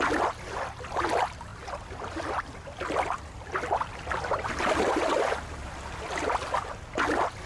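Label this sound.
water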